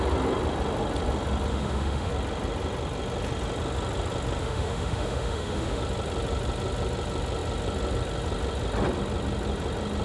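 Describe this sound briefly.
Car engine idling steadily, a continuous low rumble heard up close at the front of a 2019 Honda Accord.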